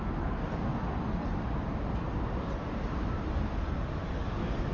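Steady city traffic noise from a busy road, a continuous low rumble of passing cars, with a brief click near the end.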